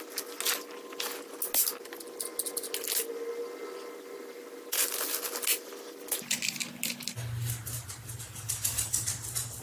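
Crushed-velvet upholstery fabric rustling and crinkling as it is pulled and tucked over a cardboard bed frame by hand, with several sharp clicks and taps. A faint steady hum underneath drops to a lower hum about six seconds in.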